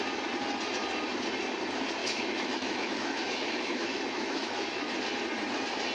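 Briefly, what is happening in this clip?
Passenger coaches of a superfast express train running through a station at speed.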